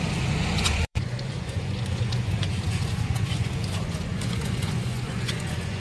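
Eggs sizzling in oil on a large flat tawa, over a steady low rumble, with small scattered clicks. The sound cuts out for an instant about half a second in.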